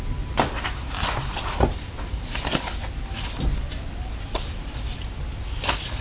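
Stiff white card inserts and a paper leaflet from an Apple Watch Hermès box being handled and folded open: irregular dry rustles, crinkles and light taps, with a louder flurry near the end. A low steady rumble runs underneath.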